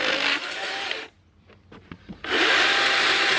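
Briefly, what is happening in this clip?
DeWalt electric chainsaw cutting through a 6x6 timber in two passes.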